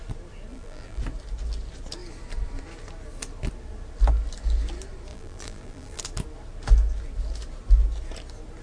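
Panini Select football trading cards being handled and sorted onto stacks on a table: scattered light card clicks and slaps, with a few dull thumps against the table around the middle and near the end.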